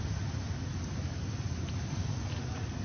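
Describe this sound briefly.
A steady low rumble of background noise with no distinct events.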